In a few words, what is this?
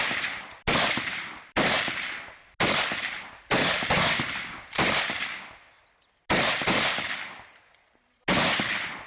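rifle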